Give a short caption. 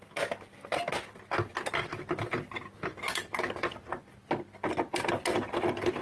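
Irregular clicks, taps and knocks of objects being handled close to the microphone, with stretches of rustling.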